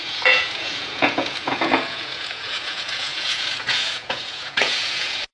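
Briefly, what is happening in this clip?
A spatula scraping and turning an egg omelette in a small metal pan of hot groundnut oil, over a steady sizzle.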